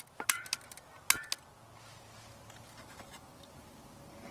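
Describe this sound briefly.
Sharp metal clicks and clinks from a small folding camping gas stove as its legs and pot supports are unfolded and a gas canister is fitted, some clinks ringing briefly.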